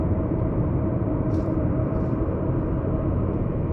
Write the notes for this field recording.
night drones from the sewage works